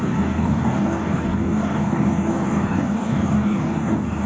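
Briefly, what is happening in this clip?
Tata Hitachi hydraulic excavator running steadily while digging rocky soil, its engine and hydraulics changing note several times as the boom and bucket work.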